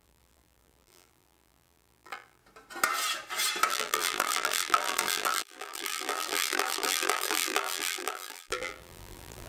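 A utensil stirring melted soy wax in a metal candle-making pouring pitcher, scraping and clinking against its sides as a dye block is mixed in to dissolve. The stirring starts about three seconds in, breaks off briefly halfway, and stops near the end.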